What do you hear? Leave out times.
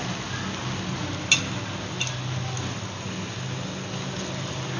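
Soya-chunk and egg bondas deep-frying in hot oil, a steady sizzle.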